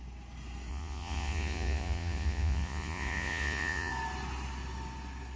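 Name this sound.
vehicle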